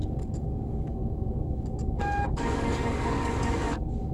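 A receipt printer runs at the service counter: a short tone about two seconds in, then about a second and a half of steady printing noise that cuts off, over faint room hum and a few small ticks.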